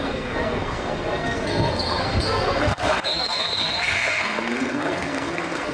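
A basketball bouncing on a hardwood gym floor during a free throw, over crowd chatter in a large gym. A sharp knock comes about halfway through, and several brief high-pitched squeaks and tones come around the middle.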